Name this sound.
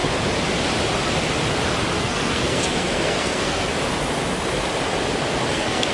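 ocean surf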